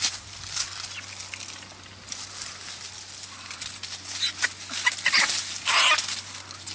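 Domestic chickens giving a few short, loud squawks about two-thirds of the way through, over light crunching of dry leaf litter.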